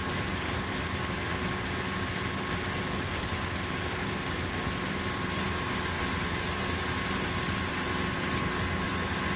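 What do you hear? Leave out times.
Steady cabin noise of a Hughes/Schweizer 300 light piston helicopter in flight: the engine and rotor drone evenly, with rushing air over it, heard from inside the cockpit.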